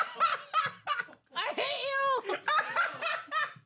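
A woman laughing in quick bursts, with a drawn-out pitched groan that rises and falls about two seconds in: a disgusted reaction to a mouthful of cottage cheese.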